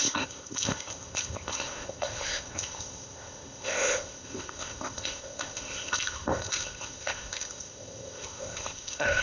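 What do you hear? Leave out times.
A person chewing and biting mouthfuls of rice mixed with seasoned vegetables, with crunchy bites. A wooden spoon scrapes and knocks against a glass bowl as she stirs and scoops between bites, giving sharp taps throughout.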